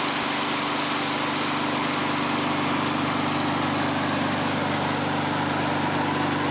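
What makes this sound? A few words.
lawn mower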